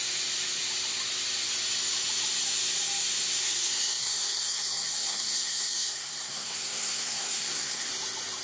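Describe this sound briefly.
CNC6040Z desktop CNC router spindle running steadily at high speed while it drills small holes in copper-clad CEM-1 circuit board.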